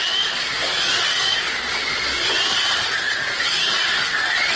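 Small electric motors of 1/43-scale rally slot cars whining as the cars race around the track, the pitch rising again and again as they speed up and dropping back, about once a second, over a steady hiss.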